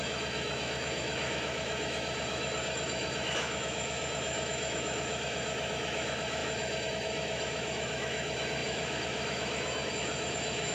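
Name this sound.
diesel locomotive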